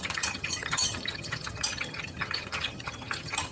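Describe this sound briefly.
A metal spoon stirring in a ceramic bowl, clinking and scraping against its sides in many irregular taps, some with a short ring. Underneath, a faint steady sizzle of oil frying in the pan.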